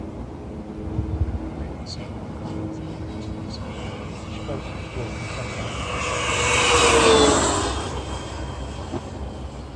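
Radio-controlled model of a twin-engine F7F Tigercat making a low fly-by pass. Its motor and propeller sound swells to a peak about seven seconds in, drops in pitch as it goes by, then fades.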